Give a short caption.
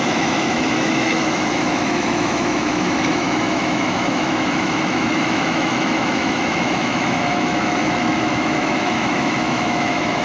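JCB 3DX backhoe loader's diesel engine running steadily under load while the backhoe arm digs, with a few steady tones sounding over the engine noise.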